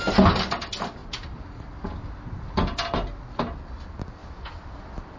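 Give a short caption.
Hard objects knocking and clattering as they are handled and dropped.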